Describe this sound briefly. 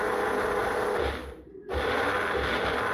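Small press-down personal blender grinding chilies, tamarind and tomato for a chutney, run in three pulses.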